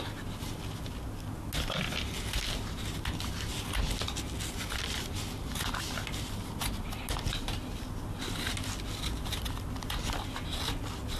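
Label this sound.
knife cutting wood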